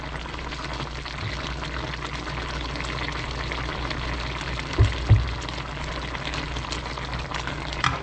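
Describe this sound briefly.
Chicken adobo with potatoes and carrots simmering in its sauce in a wok with a steady sizzle. A spatula and spoon give occasional sharp clicks and scrapes against the pan as the stew is stirred.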